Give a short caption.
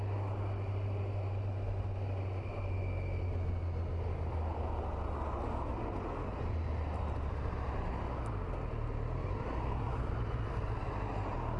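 Kawasaki Z900's inline-four engine running on the move, under heavy wind rush on the microphone.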